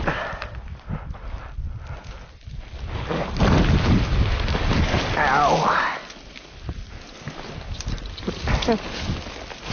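Boots scuffing and sliding down a steep slope of loose dirt and gravel, with crunching steps and small stones skittering; the scraping is loudest for a few seconds through the middle.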